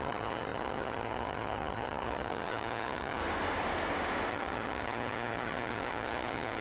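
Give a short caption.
Diesel multiple-unit trains running, a steady, continuous rumble.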